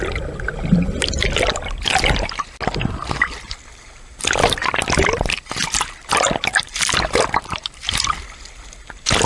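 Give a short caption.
Sea water splashing and sloshing in irregular bursts as a swimmer strokes through it, heard from a camera at the surface that dips in and out of the water.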